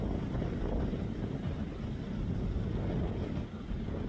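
Boeing 777-300ER's twin GE90-115B jet engines running at taxi power as the airliner rolls slowly along the runway: a steady low rumble.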